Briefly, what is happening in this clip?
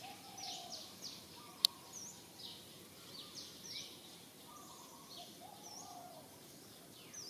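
Many short, high bird chirps, each sliding down in pitch.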